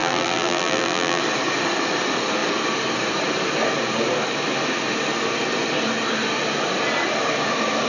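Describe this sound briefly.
Handheld hair dryer running steadily: a constant rush of air with a faint steady whine, unchanged throughout.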